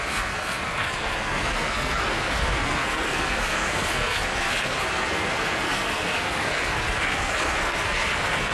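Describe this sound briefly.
Steady rush of river water pouring over the falls, a continuous even roar.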